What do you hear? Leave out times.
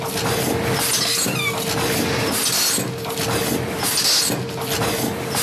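Automatic double-roll-film shaped stand-up pouch packing machine running.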